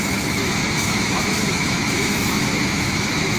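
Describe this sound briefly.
Electric arc welding on a steel crane rail.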